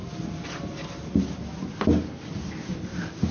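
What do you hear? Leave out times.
A whiteboard being wiped clean by hand, with repeated rubbing strokes across the board's surface.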